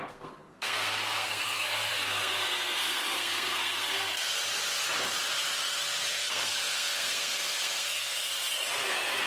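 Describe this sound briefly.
Hammer blows on wrought iron scrollwork, a dozen or so irregular ringing strikes, as a bent scroll is knocked back into line.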